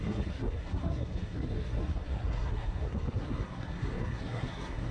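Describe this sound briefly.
Wind buffeting the camera microphone aboard a small moving sailboat: a loud, continuous, gusty rumble.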